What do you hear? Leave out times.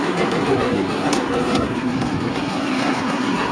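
Jet airliner running on an airport apron: a loud, steady hum of several held tones over a rushing noise.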